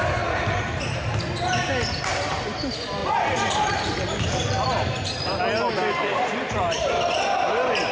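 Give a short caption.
Basketball game ambience in a gym: a basketball bouncing on the hardwood court, mixed with shouting voices of players and spectators, echoing in the large hall.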